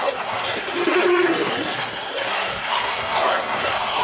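Arena court sound from a live basketball game: a basketball being dribbled on the hardwood under the murmur of the crowd. About a second in, a steady held tone sounds briefly over it.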